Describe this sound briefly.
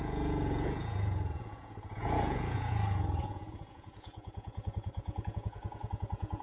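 Royal Enfield Himalayan's single-cylinder engine working through rough off-road ground, revs rising and falling with the throttle, with a few sharp knocks along the way.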